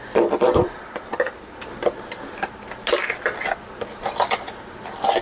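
Scattered clicks and knocks of a plastic tub of Clear Jel being worked open and handled.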